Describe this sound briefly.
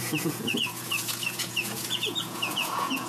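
Week-old chicks peeping.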